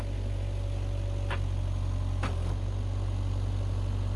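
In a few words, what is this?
loader engine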